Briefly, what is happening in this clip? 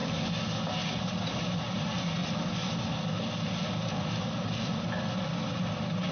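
Stir-frying in a carbon-steel wok: a wooden spatula scraping and turning noodles and shredded meat while they sizzle, over a steady low hum.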